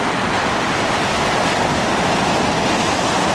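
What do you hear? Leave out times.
Ocean surf washing onto a sandy beach.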